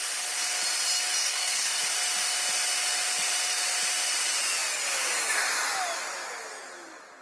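Festool OF 1400 EQ plunge router running with a steady high whine while routing out a recess in the wood for a patch. About four and a half seconds in it is switched off and its pitch falls as the motor spins down.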